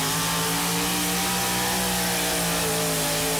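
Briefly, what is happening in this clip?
A pulling pickup truck's engine at full throttle, hauling the weight-transfer sled.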